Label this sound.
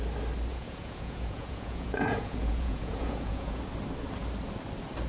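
cough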